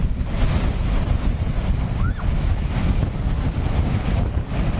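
Wind buffeting the microphone over surf breaking on the beach, with a faint short whistle-like chirp about two seconds in.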